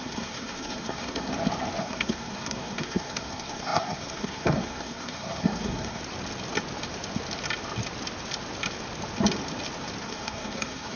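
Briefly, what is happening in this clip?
Underwater ambience: a steady hiss of water with irregular short clicks and knocks throughout.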